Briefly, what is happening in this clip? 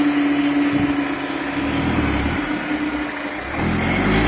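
Mitsubishi Pajero 2 engine running under load as the SUV works through deep mud.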